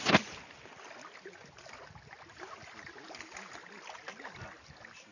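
Small waves lapping against a rocky lake shore with light outdoor noise, opened by a sharp knock just after the start.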